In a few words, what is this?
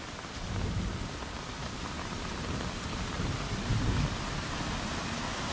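rain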